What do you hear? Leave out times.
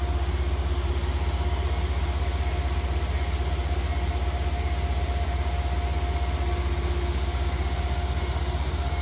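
Amtrak P32 diesel locomotive standing with its engine running.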